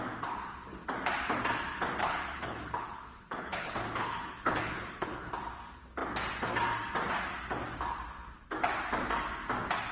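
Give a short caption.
Table tennis rally: the plastic ball clicking sharply off the paddles and bouncing on the table in quick back-and-forth, one paddle faced with antispin rubber.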